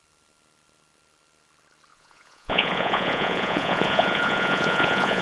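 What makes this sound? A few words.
stream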